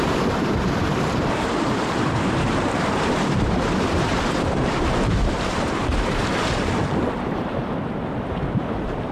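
Rushing whitewater of a river rapid, heard up close from a kayak running it, with wind buffeting the microphone. A few dull low thumps come near the middle, and the hiss eases a little near the end.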